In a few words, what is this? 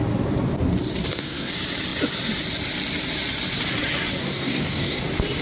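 wok sizzle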